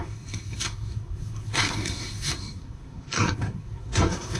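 Hard plastic screw-down card holders being handled and set down on a table: several sharp plastic clacks spaced about a second apart.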